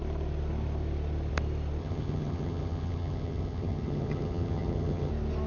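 Cessna 172's piston engine and propeller running steadily, a constant drone heard inside the cockpit. A sharp click about one and a half seconds in.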